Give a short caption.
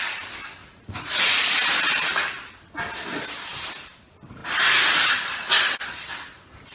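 Broom sweeping debris across a concrete floor: a few long scraping strokes first.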